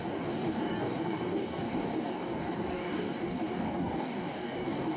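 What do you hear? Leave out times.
Loaded freight train of covered hopper wagons rolling past at low speed, wheels rumbling and clattering on the rails with steady ringing tones above the rumble.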